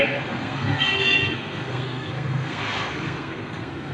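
The echoing tail of a loud shout in a bare room, dying away just after the start, then a steady background of distant road traffic with a faint pitched sound about a second in.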